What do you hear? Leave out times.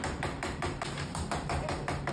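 Steel butcher's knives clicking and chopping on a cutting board in bursts of sharp strikes, blade against blade and blade against board.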